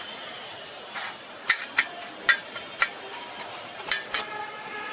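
Light clicks and clinks from hands working in steel bowls, pressing a fish chop into bread crumbs: about eight short sharp taps, irregularly spaced.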